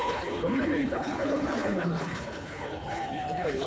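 People talking among themselves, with a distant siren wailing behind them, its single tone sliding slowly down in pitch.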